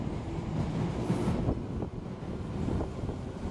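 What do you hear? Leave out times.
Osaka Municipal Subway 66 series electric train accelerating away from the station.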